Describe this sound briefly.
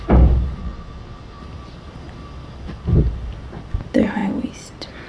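Handling noise as a camera is picked up and moved.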